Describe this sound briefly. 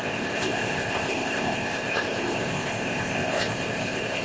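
Stone-cutting saw machinery running steadily with a grinding whine, its sound changing abruptly several times.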